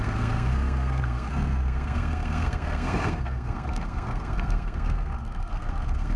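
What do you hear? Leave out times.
All-terrain vehicle's engine running at low speed over rock, its note rising and falling with the throttle, with tyre and wind noise on a microphone mounted by the front wheel.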